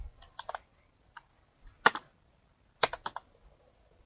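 Computer keyboard keys typed in short irregular runs: a few keystrokes at the start, a single loud one about two seconds in, and a quick cluster of keystrokes about three seconds in.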